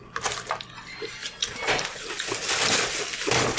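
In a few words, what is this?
handling noise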